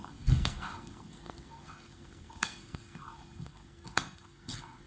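Spoon stirring pear chunks into cake batter in a glass bowl: soft wet stirring with a few sharp clicks of the spoon against the glass. The loudest click comes with a dull knock about half a second in.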